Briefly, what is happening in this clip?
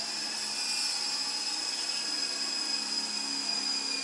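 Small electric motors and rotor blades of a 9053 remote-control helicopter running in flight.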